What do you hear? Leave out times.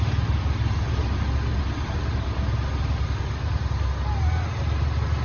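Steady low rumble of an engine running nearby, like an idling vehicle, with a few brief faint chirps over it.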